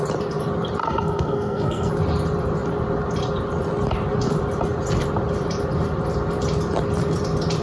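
Toy front-loading washing machine running with soapy water in its drum: a faint steady motor hum with water dripping and sloshing, and a few sharp clicks, the loudest a little under a second in.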